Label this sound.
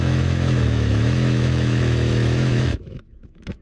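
reciprocating saw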